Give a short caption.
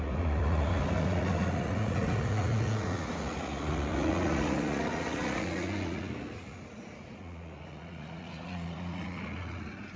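Diesel semi trucks and road traffic passing.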